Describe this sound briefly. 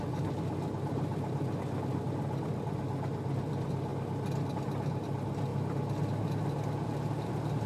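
Small plane's engine running at a steady drone with no change in pitch or loudness.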